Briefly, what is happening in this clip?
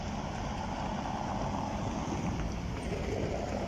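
Mercedes-Benz Citaro city bus approaching at low speed over cobbles. Its engine and tyres make a steady noise that grows a little louder as it nears.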